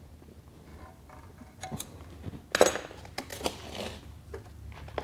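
Pliers clinking against steel nuts and a steel bracket: a few scattered metallic clicks, with one louder clank about two and a half seconds in.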